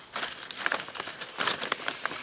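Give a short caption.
Doritos Nacho Cheese chip bag crinkling as a hand rummages inside it for chips.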